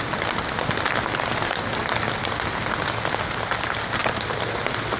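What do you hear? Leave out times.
Steady rain falling in a forest, with many sharp, close drops striking amid the even hiss of the rainfall.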